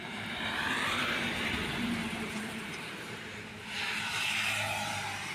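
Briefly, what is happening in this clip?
A heavy cargo truck passing close by and pulling away.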